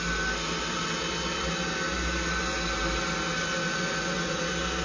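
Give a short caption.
Hutt DDC55 window-cleaning robot's suction fan running with a steady whir and hum while it cleans the window glass.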